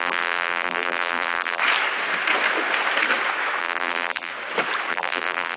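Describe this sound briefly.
Gasoline running from a fuel-dock pump nozzle into a boat's fuel tank: a steady rushing, splashing pour with many small clicks.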